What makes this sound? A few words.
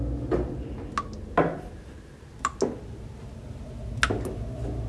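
clicks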